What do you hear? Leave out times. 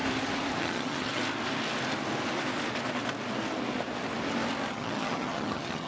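A pack of hobby stock race cars racing around the oval: the engines of many cars blend into a loud, steady drone.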